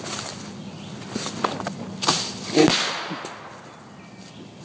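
Firecracker pops: a couple of small sharp pops, then one loud crack about three seconds in that fades off in an echo.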